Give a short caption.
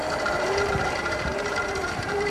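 Playground zip line trolley rolling along its steel cable: a steady whirring hum that fades as the rider travels away.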